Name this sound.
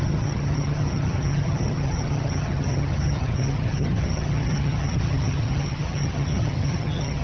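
cricket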